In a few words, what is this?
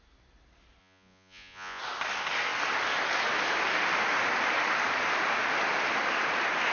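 audience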